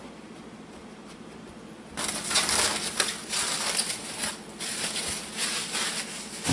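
Plastic bag crinkling and rustling loudly as it is handled, starting about two seconds in, with a short low thump near the end.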